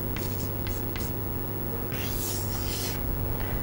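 Chalk writing on a blackboard, faint: a few light taps of the chalk, then a longer scraping stroke a little past halfway through.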